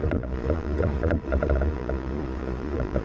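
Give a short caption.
Ride noise of an electric train heard from inside the carriage: a steady low rumble with irregular clicks of the wheels over rail joints and points, and faint whining tones that rise slightly and come and go.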